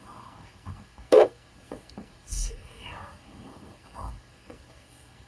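Black Sharpie marker drawing on paper, faint short strokes of the felt tip, with two sharper noises about one and two and a half seconds in.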